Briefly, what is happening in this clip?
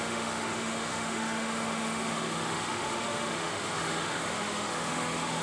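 Riding lawn mower engine running steadily as the mower drives slowly across the shop floor.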